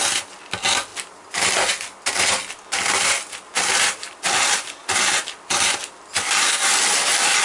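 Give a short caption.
Oreo cookies crushed inside a plastic zip-lock bag with a wooden rolling pin.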